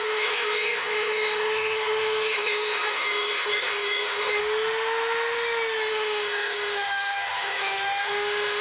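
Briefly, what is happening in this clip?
Dremel rotary tool with a small sanding disc running at high speed: a steady high-pitched whine with a gritty rasp as it sands the sharp cut edges of PVC pipe smooth.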